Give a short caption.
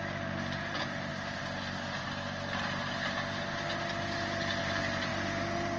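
Green Climber LV600 remote-controlled tracked slope mower running steadily under load, its Kohler engine driving the flail mulching head as it shreds heavy brush.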